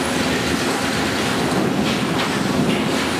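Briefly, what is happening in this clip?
Lumber crib stacker and mill conveyors running: a steady machine noise with a low hum, and a few knocks of boards and steel.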